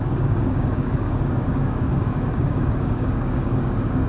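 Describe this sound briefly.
Steady cabin noise of an Airbus A380-800 in cruise, heard inside the passenger cabin: an even low rush of airflow and engine sound that holds unchanged throughout.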